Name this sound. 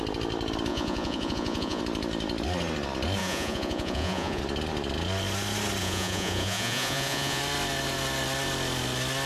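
chainsaw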